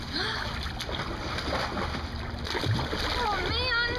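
Swimming-pool water splashing and churning around a girl in the water, with her voice in wordless sounds that rise and fall near the end.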